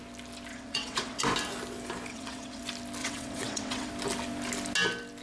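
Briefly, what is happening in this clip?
A spoon stirring leaf spinach simmering in cream in an enamel pot, knocking against the pot now and then, over a steady low hum.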